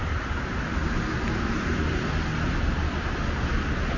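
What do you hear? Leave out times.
City road traffic: a steady low engine hum with road noise.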